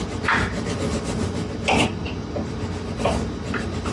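Three short rubbing or scraping noises, about a second and a half apart, the first the loudest, over a faint steady low background hum.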